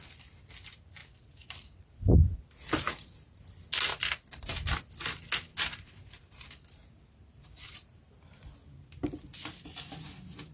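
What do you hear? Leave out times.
Paper packaging being handled on a tabletop: a white paper bag and envelope rustle and crinkle, with scattered small taps and clicks.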